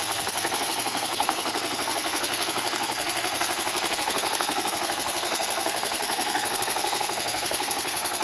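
2005 Kawasaki KLR650's single-cylinder four-stroke engine idling with a steady, even beat.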